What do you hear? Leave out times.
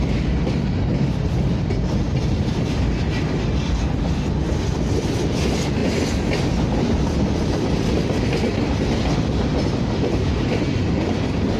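A CSX mixed freight train's cars rolling past close by, with a steady rumble and the clatter of wheels over the rails. Short, high wheel squeals come and go in the latter half.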